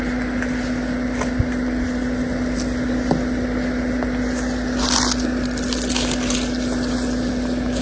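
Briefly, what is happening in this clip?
Mahindra Scorpio N's 2.2-litre diesel engine running at a steady low note as the SUV crawls through tall grass, with a few sharp clicks and snaps scattered through.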